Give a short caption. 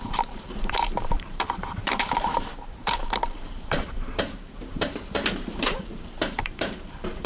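Paintball markers firing.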